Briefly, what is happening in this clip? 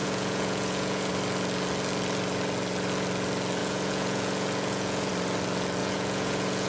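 Drag-race engines of a pickup truck and a car at the starting line: idling.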